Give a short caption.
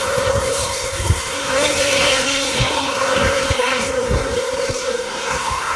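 Quadcopter's electric motors and propellers whining steadily.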